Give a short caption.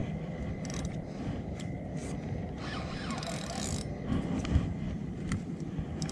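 Spinning reel being cranked and clicking as a hooked striped bass is reeled in against its pull.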